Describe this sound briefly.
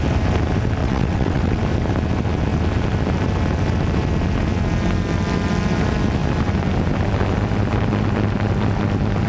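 DJI Phantom 2 quadcopter's electric motors and propellers humming steadily, heard from its onboard GoPro, with wind noise on the microphone. The motor pitch wavers a little as the drone climbs and holds position.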